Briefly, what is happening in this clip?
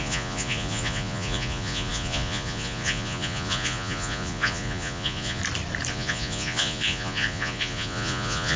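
Two cats eating dry kibble from bowls: faint, irregular crunching and chewing.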